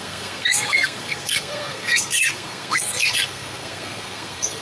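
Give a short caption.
A troop of wild long-tailed macaques giving many short, high-pitched calls that rise and fall in pitch.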